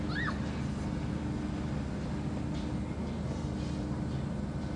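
A steady low hum with a faint tone running through it, and one short high chirp about half a second in.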